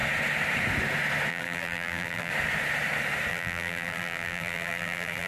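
Kubota DC60 combine harvester's diesel engine and machinery running steadily, a steady drone with a strong hiss. It slowly fades as the machine moves away.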